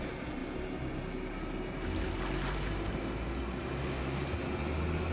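Sportfishing boat's engines running steadily under way, with wind and rushing water from the wake; the engine drone grows louder near the end.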